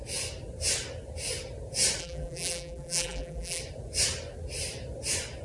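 A woman's rapid, powerful yoga breathing: short forceful breaths in a steady rhythm, nearly two a second, each paired with the leg pumping up and down.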